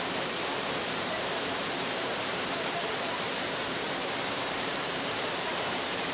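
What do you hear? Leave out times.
Small waterfall pouring between boulders into a rock pool: a steady, unbroken rush of falling water.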